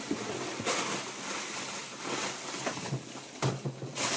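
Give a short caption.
Bubble wrap crinkling and rustling and a cardboard box scraping as an aluminium flight case is pulled out of its packaging.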